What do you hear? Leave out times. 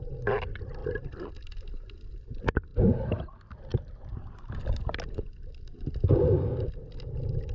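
Water sloshing and gurgling around a camera carried at the waterline, dipping in and out as the swimmer strokes, with irregular splashes throughout.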